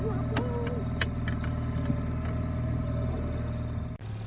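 Boat outboard motor running steadily at trolling speed, a low engine drone, with a few sharp clicks in the first second or so. The drone dips briefly about four seconds in and then carries on.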